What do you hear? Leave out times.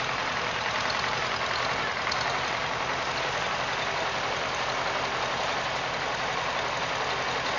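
Farmall Super C tractor's four-cylinder engine running steadily as the tractor drives back and forth working a patch of loose dirt.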